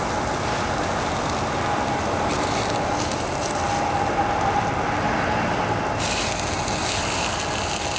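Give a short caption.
Single-burner canister gas stove burning steadily under a pan of sausages and french fries that are frying: a constant hiss and sizzle.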